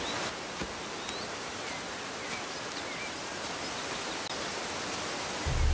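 Steady rushing of a waterfall, with a few faint bird chirps over it. A deep low rumble comes in near the end.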